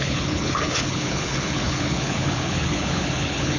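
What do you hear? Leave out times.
Steady low machine hum.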